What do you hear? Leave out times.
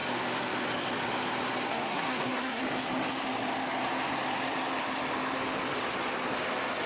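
Steady road noise of buses driving at speed: a dense rushing hiss of tyres and air with a low engine hum underneath.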